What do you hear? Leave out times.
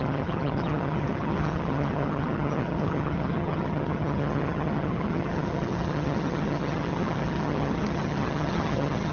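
Steady wind noise on an outdoor microphone, mixed with the low wash of water at the shore: an even rushing with no engine or other pitched sound in it.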